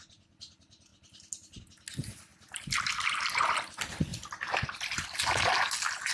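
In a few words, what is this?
water splashing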